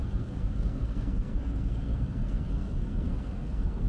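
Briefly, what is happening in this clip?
Steady low road noise heard inside a car's cabin while driving on a rain-soaked highway: tyres on wet pavement and the engine.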